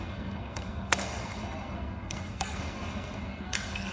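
Badminton rally: several sharp racket-on-shuttlecock hits, about a second apart, the loudest about a second in, over a steady low hum.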